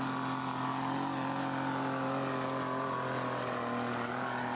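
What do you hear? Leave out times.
Diesel garden tractor engines pulling a weight-transfer sled under load.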